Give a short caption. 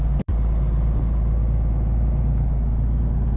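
Cummins ISM inline-six diesel of a 2000 Freightliner FLD 112 single-axle semi, heard from inside the cab as the truck drives off slowly.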